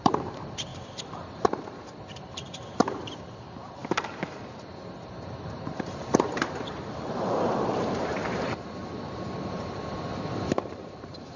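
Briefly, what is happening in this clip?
Tennis rallies on a hard court.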